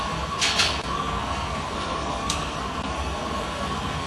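Steady roar of a glass studio's gas-fired glory hole and blowers, with a steady high hum over it and a few light clicks near the start and in the middle.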